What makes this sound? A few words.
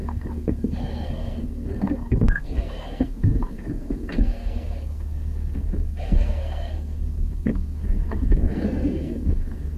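breathing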